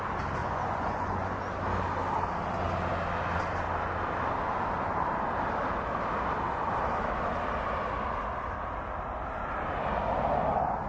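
Jet aircraft engines running, a steady roar. A low hum under it fades about three and a half seconds in, and the roar swells briefly near the end.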